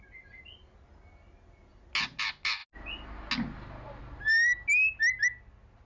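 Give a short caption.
Female white-rumped shama (murai batu) calling.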